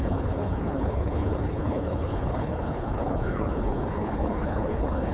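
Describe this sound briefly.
Steady low outdoor rumble, with no distinct events.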